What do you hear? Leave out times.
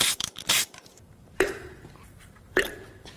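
Hands and tools working on an engine: a short run of crackling and rustling.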